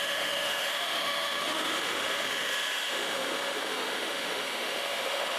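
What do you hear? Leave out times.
Electric hand mixer running steadily, its beaters whipping a mixture of heavy cream, condensed milk and strawberry syrup in a plastic bowl; the motor's whine rises and falls slightly in level.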